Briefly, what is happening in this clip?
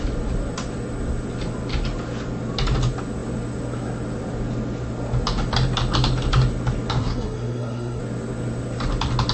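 Typing on a computer keyboard: about four bursts of rapid key clicks with pauses between, over a low steady hum.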